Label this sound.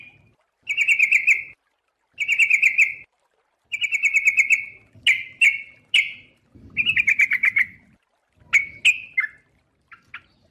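bulbul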